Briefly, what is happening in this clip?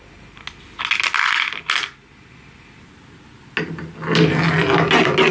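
Hard plastic TrixTrack building blocks and wave-slope track pieces being pressed and snapped together by hand: irregular clicks, taps and knocks.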